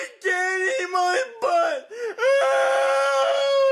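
A voice wailing and crying out: a few short drawn-out cries, then one long held wail through the second half.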